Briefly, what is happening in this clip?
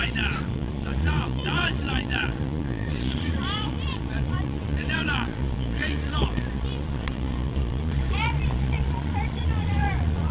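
Distant children's voices calling out across a field in short, high-pitched shouts, over a steady low hum.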